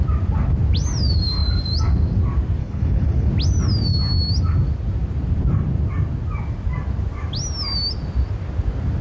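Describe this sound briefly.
A shepherd's whistle giving commands to a working sheepdog.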